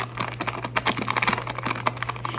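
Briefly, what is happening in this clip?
Butter's paper wrapper crinkling and crackling in quick little clicks as a stick of butter is squeezed out of it into a metal mixing bowl.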